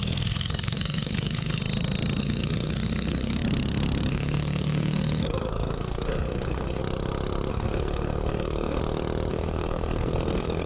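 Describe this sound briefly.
A 179cc single-cylinder four-stroke snowblower engine on a mini bike, running with no exhaust pipe while the bike is ridden. Its note rises slowly in pitch.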